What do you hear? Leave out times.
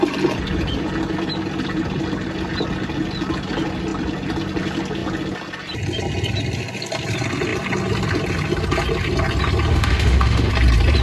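A thin stream of water pouring into a small pool, splashing steadily.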